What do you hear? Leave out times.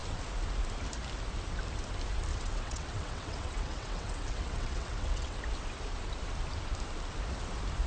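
Steady rain, a continuous even hiss, with a low rumble swelling up a few times.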